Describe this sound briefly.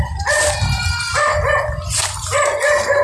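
Repeated dog barks and yips, short sharp calls coming over and over.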